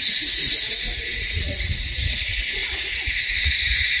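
Steady, high-pitched droning chorus of insects, cicadas or crickets, from the forest, with irregular low rumbling beneath.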